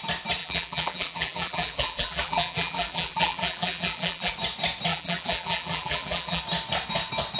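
Wire whisk beating a vinaigrette in a glass bowl: rapid, even strokes clicking and swishing against the glass, about seven a second, as oil is drizzled in to emulsify the dressing.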